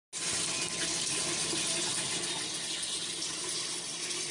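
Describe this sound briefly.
Kitchen faucet running steadily into a metal sink.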